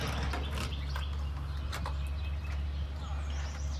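Outdoor background with a steady low rumble, a few light knocks and faint bird chirps.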